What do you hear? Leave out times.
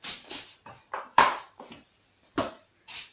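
Irregular sharp knocks and clatters of someone tidying a small room, handling things around a sofa.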